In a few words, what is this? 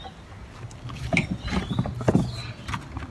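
bicycle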